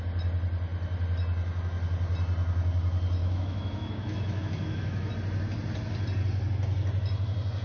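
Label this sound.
train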